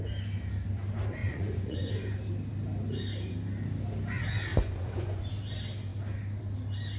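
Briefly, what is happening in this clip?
Teddy pigeons cooing in a loft, with short high chirps scattered through and a steady low hum underneath.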